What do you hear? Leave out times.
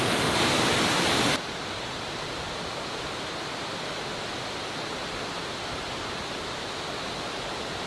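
Steady rush of water from a waterfall cascading over rock, with its rapids. The level jumps abruptly several times.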